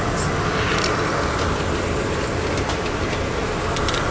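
Steady rumble of a passenger rail car rolling along the track, heard from inside the car, with a few sharp clicks and rattles.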